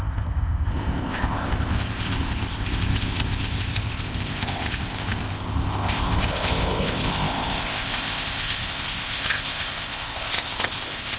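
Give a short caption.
Bacon and black pudding sizzling in a hinged sandwich-toaster pan on a gas camping stove, over a low rumble.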